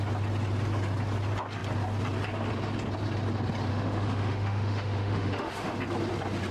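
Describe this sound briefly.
Sawmill machinery running.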